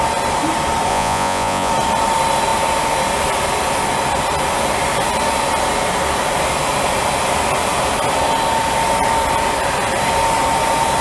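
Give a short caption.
Spray-tan equipment blowing air steadily: the turbine of a hose-fed spray gun and a handheld drying blower make a constant rushing noise with a faint steady whine.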